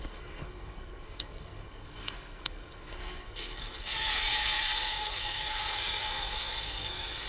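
Dry sticky (glutinous) rice being poured into an empty metal wok, the grains pattering against the pan in a steady hiss that starts about halfway in, with a faint ringing tone from the wok. A few light clicks come before it.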